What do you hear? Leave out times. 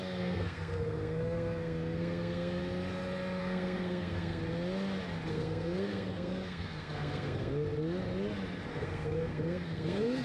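Snowmobile engine running under way, heard from the rider's seat, its pitch rising and falling with the throttle as it cruises along the trail.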